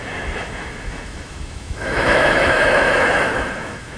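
A man's long audible exhale, a breathy rush of air starting about halfway through and lasting about a second and a half, after a quieter stretch of breathing.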